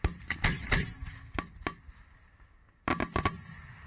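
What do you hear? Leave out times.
Daytime fireworks shells firing from ground mortar tubes close by and going off with loud, sharp bangs at irregular intervals.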